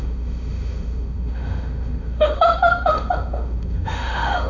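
A woman laughs, a quick run of short bursts about halfway through, falling in pitch, then a second, drawn-out laugh near the end.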